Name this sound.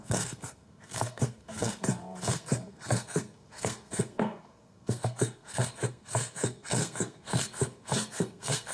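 squeeze bottle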